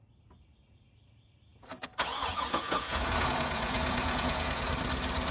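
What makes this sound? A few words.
car engine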